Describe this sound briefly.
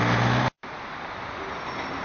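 Breda tram running on street track.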